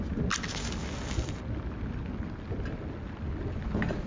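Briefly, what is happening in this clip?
A dull thump in the dark.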